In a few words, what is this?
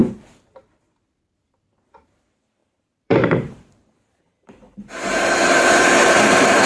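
power tools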